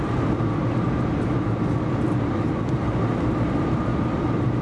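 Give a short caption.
Loud, steady rumble inside the cabin of the Shanghai Maglev train running at over 400 km/h, with a thin whine that edges up slightly in pitch as the train accelerates toward 430 km/h.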